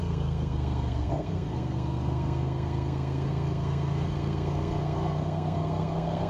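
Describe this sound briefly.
Moto Guzzi Le Mans racer's transverse V-twin engine at racing speed, pulling through the gears.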